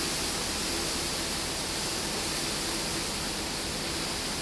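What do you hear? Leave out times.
Steady rushing of water churned in a moving ship's wake, mixed with wind, with a faint steady low hum underneath.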